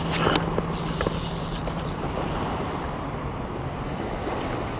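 Small boat sitting on open water: wind on the microphone and water washing at the hull, under a steady low hum that drops a little in pitch about three seconds in. A short hiss about a second in and a few faint light ticks.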